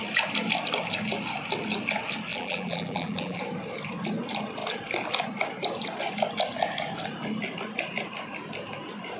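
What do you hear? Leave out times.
7-Up soda pouring steadily from a plastic bottle into a steel bowl of milk, splashing and fizzing with a fine crackle of bubbles.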